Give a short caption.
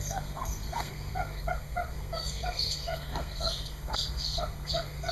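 Golden pheasant chicks peeping.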